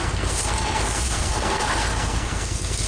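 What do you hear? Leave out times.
Can-Am Defender HD10 side-by-side's V-twin engine running steadily with a low pulsing rumble.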